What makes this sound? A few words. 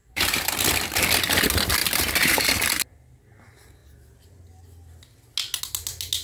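plastic toys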